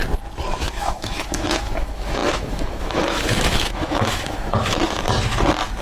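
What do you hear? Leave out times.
Matcha-coated crushed ice crunched between the teeth in a dense run of crackling bites, with a metal spoon scraping and stirring through the ice in a stainless steel bowl.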